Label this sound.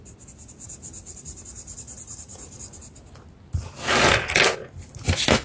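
marker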